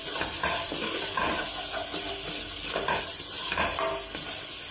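Tomato paste sizzling in olive oil in a stainless steel pot, stirred with a spatula that scrapes and knocks against the pot several times, each knock briefly ringing. The paste is cooked, no longer sticking to the pot.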